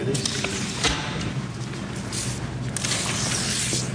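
Gloved hands handling and sliding sculpture sections across a floor platform: a single knock about a second in, then a soft rubbing, shuffling hiss, over a steady low room hum.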